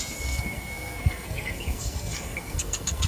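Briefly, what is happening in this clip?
Songbirds chirping and calling on and off.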